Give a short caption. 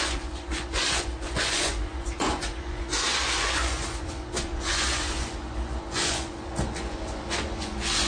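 A couple of sharp knocks.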